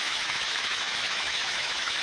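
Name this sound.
creek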